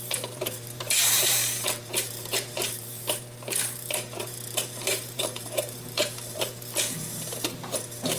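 Lionel postwar O-gauge train running on the layout track: a steady low hum with light, evenly spaced clicks about one and a half per second. The tender's whistle does not sound, which the owner puts down to still-dirty pickups.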